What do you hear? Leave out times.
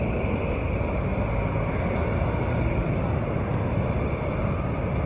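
Steady street traffic noise from motorbikes, cars and buses running past on a busy road.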